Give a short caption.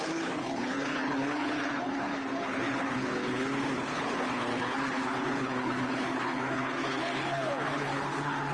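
Engines of a pack of modified sedan race cars running together on a dirt speedway: a continuous, steady engine drone, its several tones shifting in pitch now and then as the cars lap.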